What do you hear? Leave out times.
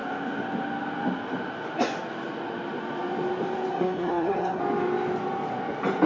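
E231-series electric train's VVVF inverter and traction motors whining, heard from inside the motor car. Several tones climb slowly in pitch as the train accelerates.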